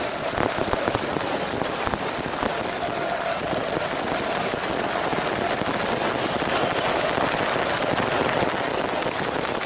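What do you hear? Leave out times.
Dense, steady roar of a large stadium crowd.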